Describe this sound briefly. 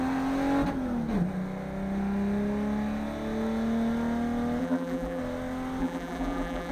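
Holden VN Commodore saloon race car engine heard from inside the cabin at racing speed. The revs climb through the gears.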